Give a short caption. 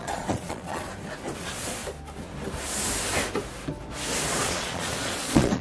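Cardboard scraping and rubbing against cardboard as a guitar box is slid out of its outer shipping carton, in several long dragging scrapes.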